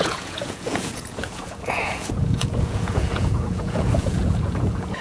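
Wind rumbling on the microphone aboard a small open fishing boat, with a few faint clicks and knocks. The rumble grows stronger about halfway through and drops away near the end.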